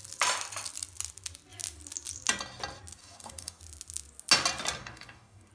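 A metal frying pan being handled on a gas stove grate: three short clattering scrapes, the last one loudest, over a steady low hum.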